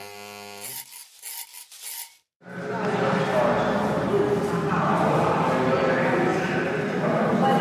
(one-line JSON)
{"title": "Zeleznicka stanica, (Train station) Belgrade", "date": "2011-06-15 17:44:00", "latitude": "44.81", "longitude": "20.46", "altitude": "77", "timezone": "Europe/Belgrade"}